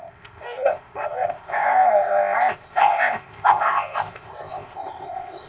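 Puppies play-fighting, giving a string of high-pitched yelps and whines, with one longer wavering whine about two seconds in.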